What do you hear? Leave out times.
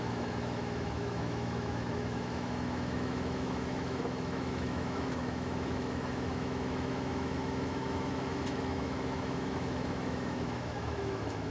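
Kawasaki Mule Pro-FXT side-by-side's three-cylinder engine running steadily under way on a dirt trail, heard from on board.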